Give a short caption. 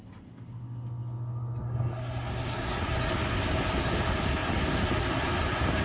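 The boat's air conditioner blowing.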